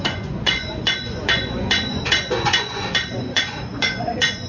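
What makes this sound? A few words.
hammer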